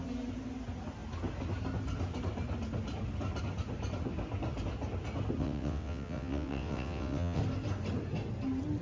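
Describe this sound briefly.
Boat lift of a dark-ride flume hauling a boat up its incline: a steady low mechanical hum with dense, rapid clattering from the lift.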